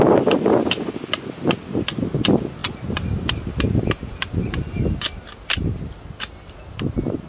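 A machete blade chopping and shaving along a thin wooden stick to trim it: a steady run of sharp wooden knocks, about three a second.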